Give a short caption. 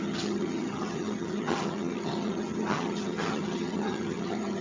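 A steady machine hum with one constant low tone, and a few faint clicks over it.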